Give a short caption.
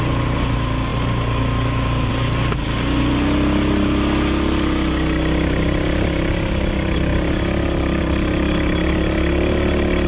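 ATV engine running steadily under way, its pitch wavering up and down with the throttle.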